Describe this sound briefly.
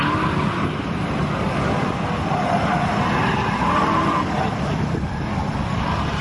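Fox-body Ford Mustang drifting: the engine revs up and down again and again through the slides while the tyres squeal on the asphalt.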